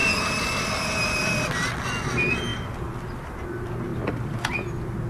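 Small electric motor of a toy vehicle running with a steady whine. About three seconds in it changes to a lower, steadier hum, with a few light clicks.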